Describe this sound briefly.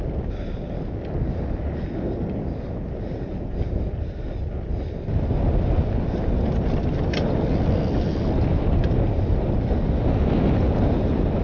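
Wind buffeting the microphone of an onboard camera on a moving fat bike, mixed with the rumble of fat tyres rolling on gravel.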